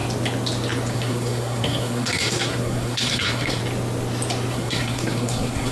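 Thick blackberry cocktail dripping and trickling through a fine-mesh strainer into a stemmed glass, with a few light metallic clicks from the strainer and shaker. A steady low hum sits underneath.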